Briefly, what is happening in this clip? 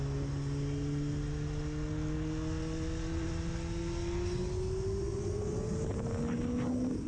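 Honda CBR600 F4 sport bike's inline-four engine under way.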